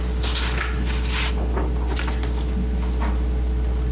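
A steady low electrical hum on the microphone feed, with soft rustling and a few small clicks of paper handling near the microphone, loudest in the first second and a half.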